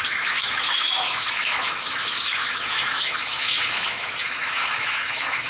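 Goat-head meat and onions sizzling in hot oil in an earthenware pot: a steady sizzle with faint scattered crackles.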